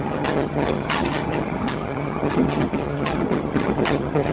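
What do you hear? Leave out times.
Running noise of a JR 205 series 600-subseries electric train heard from inside the passenger car.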